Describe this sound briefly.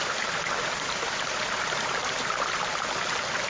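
Small stream babbling over rocks: a steady, unbroken rush of running water with fine splashes.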